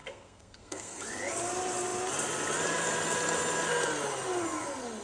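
KitchenAid Artisan stand mixer's motor, beating eggs and sugar with the whisk. After a click of the speed lever it spins up about a second in, runs steadily at high speed, then winds down with falling pitch near the end.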